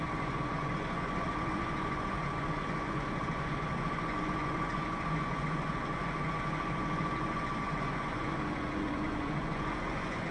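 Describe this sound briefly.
Heavy vehicle engine idling steadily, with a high whine over it that drifts slightly in pitch now and then.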